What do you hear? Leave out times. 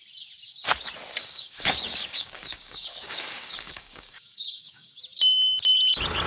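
Birds chirping over small scrapes and rustles of a miniature metal rake dragged through sand and dry black stubble.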